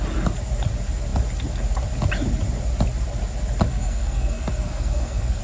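An Apple Pencil tip tapping and dragging on an iPad Pro's glass screen: several light, sharp taps, roughly one a second, over a low steady hum.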